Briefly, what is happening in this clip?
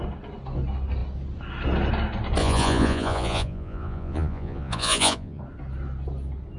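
A steel bricklaying trowel scraping through sand-and-cement mortar, taking it off the mortar board and spreading a bed along a course of bricks.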